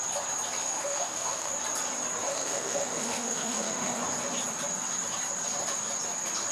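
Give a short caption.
Steady high-pitched trilling of insects, one unbroken tone that never lets up, over a softer background wash.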